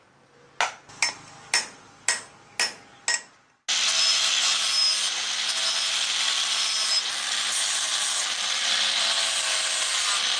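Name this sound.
file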